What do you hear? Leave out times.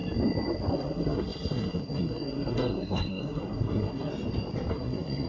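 Express passenger train heard from on board while rounding a sharp curve: steady rumble of wheels on the rails, with a high-pitched wheel squeal from the flanges grinding against the curved track.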